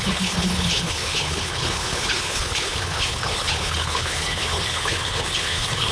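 Water running steadily from a pipe tap into a full plastic bucket and spilling over its rim onto stone, a continuous splashing trickle. Under it runs the low steady hum of the engine pumping the water, with a short pulsing hum that fades out about half a second in.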